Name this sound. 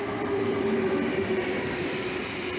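freight train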